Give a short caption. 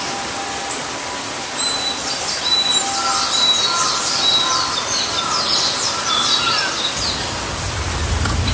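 Several small birds chirping and singing.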